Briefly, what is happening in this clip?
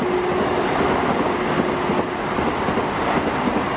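Vande Bharat Express electric trainset passing close by at speed: a steady rush of air and wheel-on-rail noise with rapid clatter.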